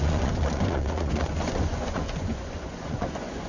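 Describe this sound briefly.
Heavy typhoon rain pelting a car's roof and windscreen, heard from inside the cabin as a dense, irregular spatter.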